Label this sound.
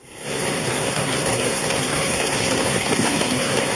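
stream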